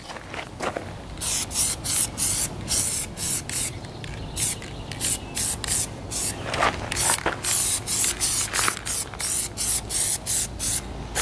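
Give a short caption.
Aerosol spray paint can spraying in many short, quick bursts.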